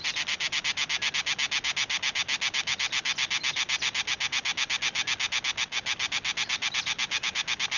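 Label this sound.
bird wings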